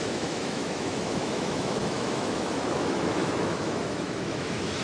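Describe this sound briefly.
Ocean surf.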